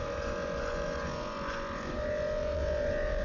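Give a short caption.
Electric dog grooming clippers running steadily with a constant buzzing hum.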